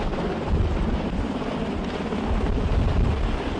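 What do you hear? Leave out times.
Sikorsky HH-60G Pave Hawk twin-engine helicopter hovering low overhead, its rotors and engines running steadily, with deep gusty rumbles a few times.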